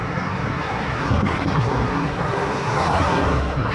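Road traffic: cars passing on a city avenue, a steady rush of engines and tyres that swells about three seconds in as a car goes by. A couple of short knocks sound about one and a half seconds in.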